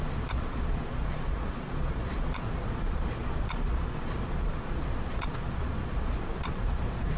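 Computer mouse clicking: about five sharp single clicks, a second or more apart, with a few fainter ones between. Under them runs a steady low electrical hum.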